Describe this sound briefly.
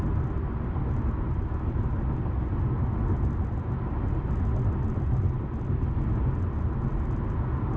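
Steady low road rumble inside a Honda Accord's cabin while cruising on a freeway, even and unchanging throughout.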